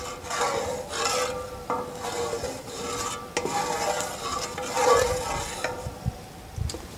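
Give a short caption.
Hot oil sizzling in a steel skillet over coals as something is stirred and pressed around the pan, with a steady tone under the crackle.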